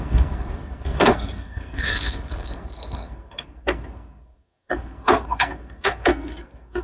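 Screwdriver working the screws of a Canon imageCLASS MF3010 laser printer's power supply board and its metal chassis: separate sharp metal clicks and small rattles, with a brief scrape about one and a half seconds in and a quick run of clicks in the last few seconds.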